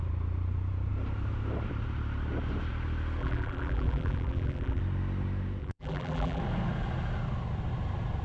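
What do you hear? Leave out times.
Triumph Tiger 1200 motorcycle being ridden: its three-cylinder engine runs under a steady low rumble, and the engine note rises and falls a few times as it speeds up and slows.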